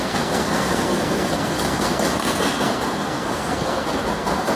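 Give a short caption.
Freight cars of a CN mixed freight train rolling steadily past: the continuous rumble of steel wheels on rail, swelling and dipping as tank cars and stacked container well cars go by, with occasional sharp clicks.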